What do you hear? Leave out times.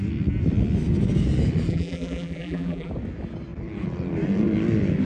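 Motocross dirt bikes running on the track, their engines revving up and dropping back again and again as the riders work the throttle.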